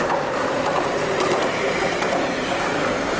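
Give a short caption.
Skateboard wheels rolling over rough concrete, with a few sharp clacks of the board.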